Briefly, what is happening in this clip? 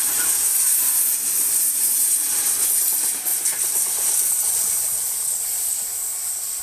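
ČD Class 680 Pendolino electric tilting train passing close at speed.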